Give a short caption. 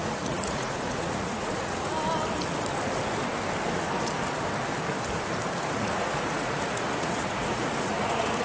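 Steady rain, an even hiss with scattered faint drop ticks.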